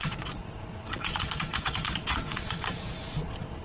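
Typing on a computer keyboard: a few keystrokes at the start, then a quick run of keystrokes through the middle that stops shortly before the end.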